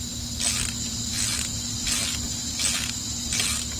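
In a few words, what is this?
ratchet wrench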